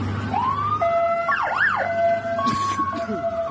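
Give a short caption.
Sirens of passing police vehicles, several overlapping: a long rising wail, a two-tone hi-lo pattern.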